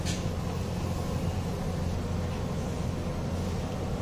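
Steady low rumble, like engine or traffic noise, with a single short sharp click about a third of a second in.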